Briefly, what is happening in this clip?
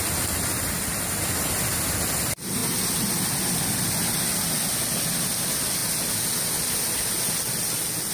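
Urami Falls, a waterfall in Nikko, with water falling onto rocks in a loud, steady rush. The sound is cut off abruptly a few times, with brief silences between takes.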